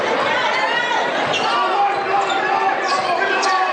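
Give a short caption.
Basketball game sounds in a gym: a ball being dribbled on the hardwood floor, sneakers squeaking in short, sharp chirps, and the voices of players and crowd echoing through the hall.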